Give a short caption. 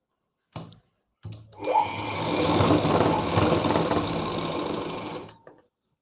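Sewing machine stitching strips of cloth together.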